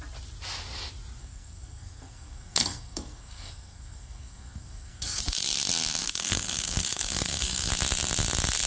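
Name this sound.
MIG welder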